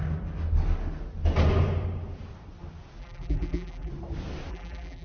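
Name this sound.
freight elevator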